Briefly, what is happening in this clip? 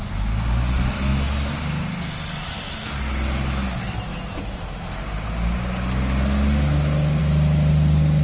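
Garbage truck's diesel engine accelerating as the truck turns and pulls away.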